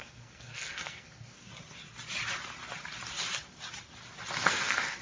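Soft rustling of long hair and a cutting cape as a bun is let down and the hair is worked loose by hand, in several short brushes, the strongest near the end. A faint steady low hum sits underneath.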